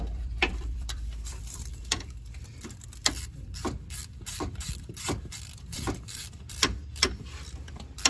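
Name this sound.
ratchet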